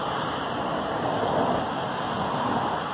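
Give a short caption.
Royal twin-turbine helicopter on the ground powering up: a steady turbine whine over a loud rush of engine and rotor noise, swelling and easing a few times.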